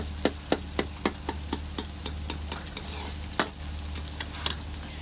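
Onions frying in oil in a pot with a steady sizzle, and a spoon knocking against the pot about four times a second as they are stirred. The knocking ends with one louder knock a little before four seconds in.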